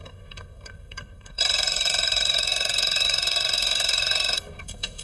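Analog alarm clock going off at 8:00: its bell rings loudly for about three seconds, starting under two seconds in and cutting off abruptly. Faint clicks come before and after the ring.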